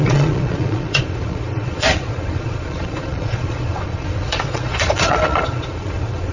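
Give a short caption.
Blank DVD-R being loaded into a Sony Vaio laptop's optical disc drive.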